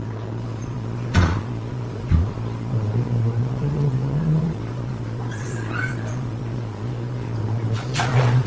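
Steady low hum with two sharp knocks about a second apart, as a large rock is set down against rock and glass in a part-drained aquarium; a few softer knocks and rustles follow.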